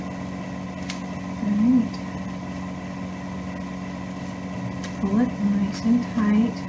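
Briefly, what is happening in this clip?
A steady low background hum with a faint higher whine above it, like mains or appliance hum.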